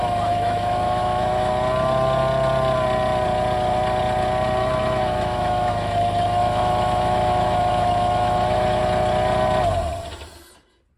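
Toyota 2ZZ-GE inline-four idling with a belt-driven SC14 supercharger spinning unloaded, its whine a steady high tone over the engine. The engine is switched off about nine and a half seconds in and runs down to silence.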